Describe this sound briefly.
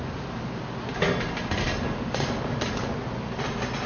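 Chocolate-making work.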